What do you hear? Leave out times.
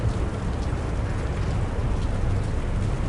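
Steady city rain: an even hiss of falling rain with scattered sharp drop ticks and a low rumble underneath.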